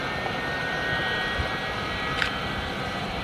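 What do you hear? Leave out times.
Boeing 757 jet engines at low taxi power as the airliner turns on the runway: a steady jet noise with a faint high whine. Three brief high ticks cut across it.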